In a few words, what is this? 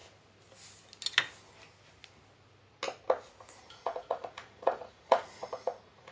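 handling noise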